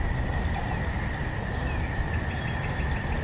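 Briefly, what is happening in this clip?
Chorus of calling insects: a steady high buzz with higher chirping trills that come in short pulsing bursts, over a low steady rumble.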